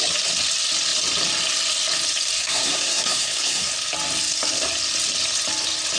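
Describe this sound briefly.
Chopped onions and shallots sizzling in hot oil, being sautéed toward light brown, stirred with a wooden spatula that scrapes and now and then knocks against the heavy pan.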